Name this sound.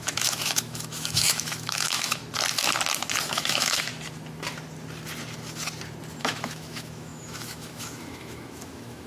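wax wrapper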